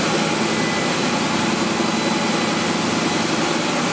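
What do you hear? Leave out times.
Plastic recycling extruder line running: a steady machine drone with a low hum and a thin, constant high whine.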